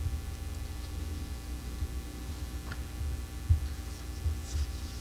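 Low steady hum of room tone, with a few faint clicks and a short soft thump a little before four seconds in.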